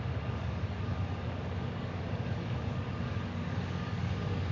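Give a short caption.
Diesel locomotives of an approaching freight train running, a steady low rumble that grows slightly louder as the train nears.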